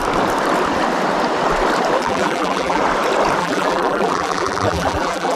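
Small creek running steadily, with a short patch of faint clicking about four and a half seconds in.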